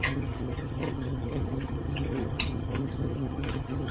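A person chewing food, with a few faint clicks, over a steady low hum.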